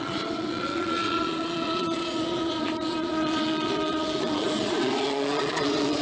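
Aerosol spray-paint can hissing in a burst about five seconds in. Under it runs a steady engine drone whose pitch sinks slowly.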